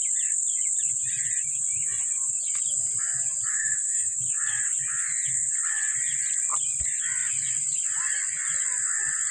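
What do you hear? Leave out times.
Rose-ringed parakeets chirping and chattering: a dense, continuous run of short, overlapping high calls. Underneath is a steady high-pitched hiss.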